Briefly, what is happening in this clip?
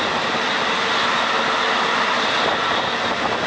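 Airbus A310's twin jet engines running at high power on the departure roll down the runway: a loud, steady jet roar with several whining tones held throughout.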